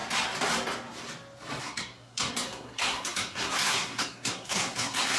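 Metal pans clattering and knocking together as someone rummages through a kitchen cabinet to pull out a baking pan. The knocks and rattles come in a rapid irregular series, loudest near the end.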